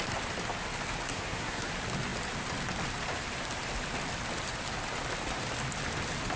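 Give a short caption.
Steady rain on an attic skylight: a constant hiss with scattered ticks of single drops on the glass.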